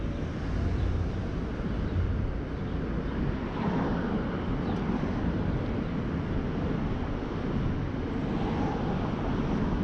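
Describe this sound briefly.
Car driving in city traffic.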